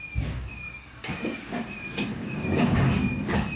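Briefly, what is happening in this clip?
Inside a stopped EN57 electric multiple unit.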